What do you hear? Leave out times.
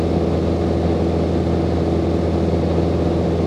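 Steady cabin drone of a Grumman AA-5B Tiger in level cruise: its four-cylinder Lycoming O-360 engine and propeller running at constant power, an even hum with no change in pitch.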